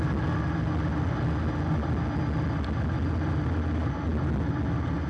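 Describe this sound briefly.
Car driving at speed on a banked oval, heard through a bumper-mounted camera: steady engine, tyre and wind noise.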